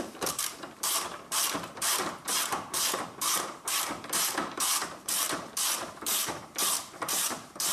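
Socket ratchet with a 10 mm socket, cranked back and forth to undo a washer fluid tank bolt, clicking in a steady train of about three strokes a second.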